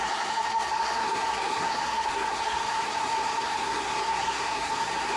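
Cooling fans of an HP server power supply running with a steady whine that creeps slowly up in pitch as they speed up, because a heat gun is warming the heat-sink temperature sensor that sets the fan speed. The heat gun's blower runs along with them.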